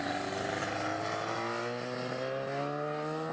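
Honda RVF750 race bike's V4 engine pulling hard under acceleration, its pitch rising steadily through a single gear.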